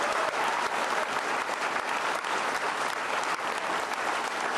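An audience of many people applauding steadily, a dense, even clatter of clapping hands.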